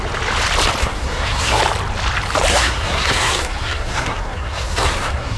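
Legs wading through a shallow, rocky creek riffle: irregular splashing and sloshing of water with each stride, over the steady run of the current and a low rumble underneath.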